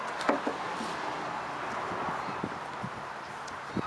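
Steady background hiss with a few faint clicks, the clearest about half a second in.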